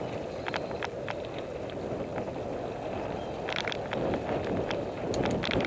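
Salsa El Mariachi Ti mountain bike rolling along a dirt singletrack: a steady rush of tyre and wind noise with scattered short clicks and clatters from the bike over bumps, clustered about four and five and a half seconds in.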